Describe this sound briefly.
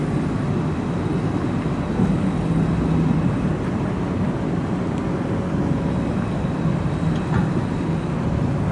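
Steady low rumble of an ICE train running along a brick railway viaduct, blended with city traffic noise.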